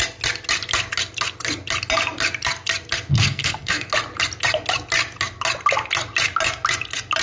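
Steel spoon beating milk and eggs in a stainless steel bowl, clinking against the bowl in a fast, even rhythm.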